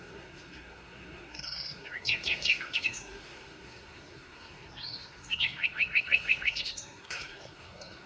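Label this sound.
bird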